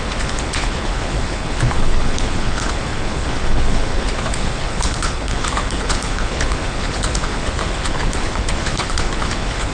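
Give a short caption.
Typing on a computer keyboard: irregular runs of light key clicks over a steady background hiss.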